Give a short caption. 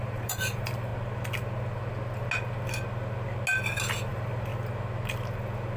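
Cutlery clinking against a plate while eating.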